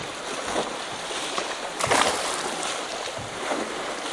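Water lapping and splashing at the side of a boat as a small hooked bass is brought to the surface, with one louder splash a little over one and a half seconds in.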